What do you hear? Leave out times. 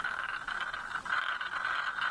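Two glass jar candles rubbed and twisted against each other, making a dense, continuous scraping of glass on glass.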